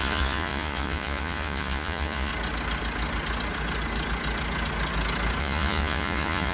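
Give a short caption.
ATS 290 tractor's diesel engine running, a steady low, evenly pulsing beat with no break.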